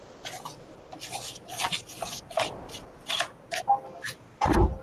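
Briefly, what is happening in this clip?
A paintbrush rubbing and scratching over painted paper in a composition notebook, with light rustling of the pages, in short irregular strokes.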